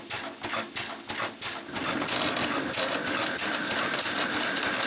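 Single-cylinder Lorenz stationary engine running with sharp, regular exhaust beats about three a second. About two seconds in, the belt-driven grain-crushing mill it powers starts grinding, adding a steady dense grinding rattle under the beats.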